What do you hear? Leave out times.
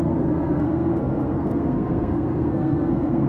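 Steady cabin noise inside a Boeing 737-800 in flight: the drone of its CFM56 engines and rushing air, with a steady low hum.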